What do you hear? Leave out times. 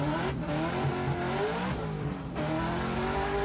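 Drift car's engine revving hard under load, heard from inside the cabin.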